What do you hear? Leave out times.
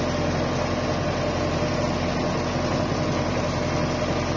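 Sonalika 90 hp tractor's diesel engine running at a steady speed while pulling a row-crop cultivator through the soil, heard from the operator's seat close to the upright exhaust stack.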